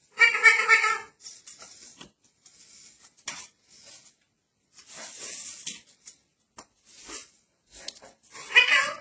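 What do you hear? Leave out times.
Blue ringneck parakeet calling at its own reflection.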